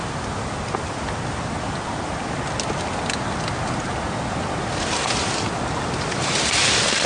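Steady low wind noise against a polythene sheet shelter, with a few faint ticks. From about six and a half seconds in, the polythene crinkles and crackles loudly as it is pushed and moved.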